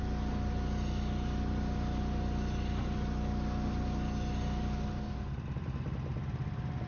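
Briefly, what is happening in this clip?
Diesel engine of a JCB compact track loader running while it loads a round silage bale onto a bale tube wrapper.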